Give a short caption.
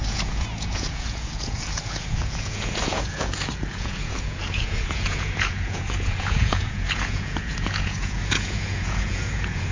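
Footsteps in sandals over dry stubble and loose straw, irregular, with the rustle of a straw bundle being carried.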